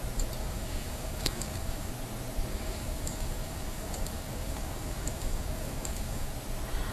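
A few faint computer mouse clicks, scattered and separate, over a steady low electrical hum.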